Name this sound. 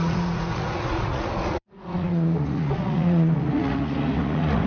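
race car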